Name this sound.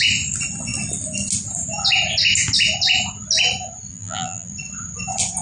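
bird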